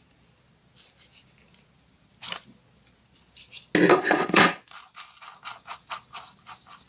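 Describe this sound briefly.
Metal parts of a rusty angle grinder gear head being worked apart by hand: scraping, clicking and clattering in scattered bursts.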